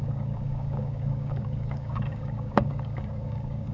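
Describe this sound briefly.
Kayak under way, with a steady low hum and water noise against the hull heard through the kayak-mounted camera.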